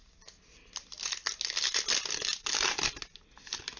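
Foil wrapper of a trading card pack crinkling and tearing as it is handled: a run of sharp rustles, loudest about three seconds in.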